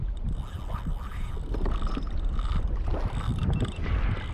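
Wind buffeting the microphone over water lapping and splashing against a kayak hull on choppy open sea.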